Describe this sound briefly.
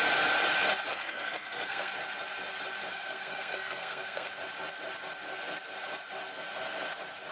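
CNC router spindle whining steadily while an end mill cuts a plate.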